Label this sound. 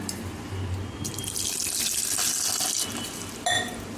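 pouring water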